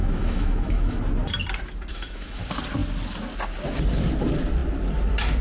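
Shoe locker in use: small clicks and clinks of its door and lock, with one sharp click near the end as the door is shut and the key is pulled out.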